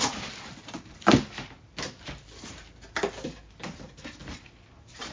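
A sneaker box and its packing paper being handled by hand: a few separate rustles and knocks, the loudest about a second in.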